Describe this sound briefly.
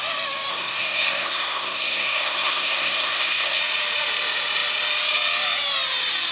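Electric Blade SR radio-controlled helicopter in flight, its motor and rotor giving a steady high whine.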